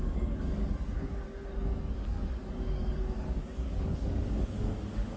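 A vehicle driving along a road, heard from on board: a steady low rumble of engine and road noise with a faint hum.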